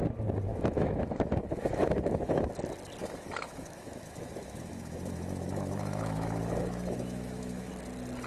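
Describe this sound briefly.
A motor vehicle engine revving and accelerating loudly, its pitch climbing and dropping repeatedly as if shifting up through gears.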